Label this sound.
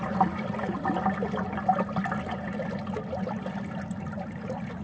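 stream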